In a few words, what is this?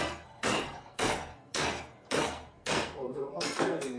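hammer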